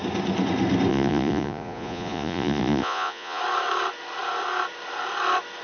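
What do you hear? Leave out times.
Wood lathe spinning a live oak bowl while a swept-back bowl gouge cuts away its tenon around the live center, a steady scraping that swells and eases with each cut.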